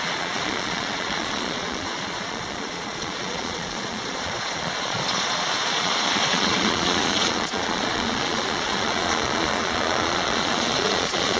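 Steady wash of the sea against the rocky shore below, an even hiss that grows a little louder about halfway through, with a couple of faint clicks.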